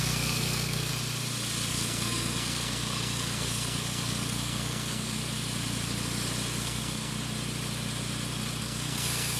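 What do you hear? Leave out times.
Floor saw's Honda GX390 single-cylinder petrol engine running steadily at full throttle while its diamond blade wet-cuts concrete, a hissing grind of blade on slab over the engine tone.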